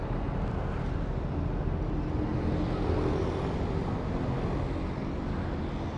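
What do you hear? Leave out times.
Steady road traffic noise, with a low hum of vehicle engines running under it.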